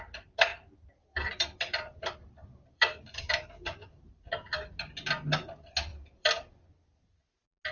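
Ratchet wrench clicking in short runs of quick, sharp clicks as the generator's engine mount bolts are tightened.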